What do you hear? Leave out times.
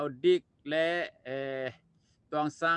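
A man speaking in drawn-out phrases with a wavering pitch, with short pauses between phrases.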